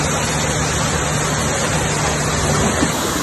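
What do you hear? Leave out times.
Muddy floodwater rushing in a dense, steady noise.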